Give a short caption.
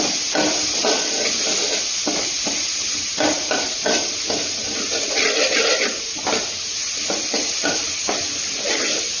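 Chopped ginger and garlic sizzling steadily in hot sesame oil in a metal pan, while a metal spoon scrapes and taps against the pan as they are stirred. The ginger and garlic are being sautéed so that their water cooks off.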